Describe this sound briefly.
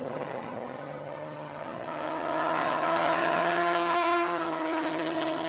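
BMW 3.0 CSL Group 2 race cars' 3.2-litre straight-six engines passing at full speed several times, the pitch climbing under acceleration and dropping sharply at gear changes and as the cars go by.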